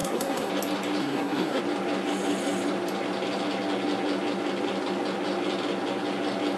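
Metal lathe running steadily with its four-jaw chuck spinning, a constant hum made of several held tones over a steady whirr.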